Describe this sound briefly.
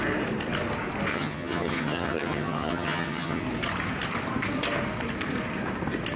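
Poker chips clicking as a player riffles and handles a stack of them in his fingers: a steady run of light, irregular clicks.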